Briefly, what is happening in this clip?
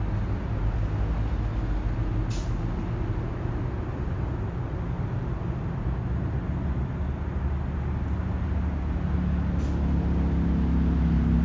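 Steady low rumble of motor traffic.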